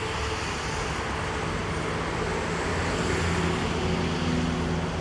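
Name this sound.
traffic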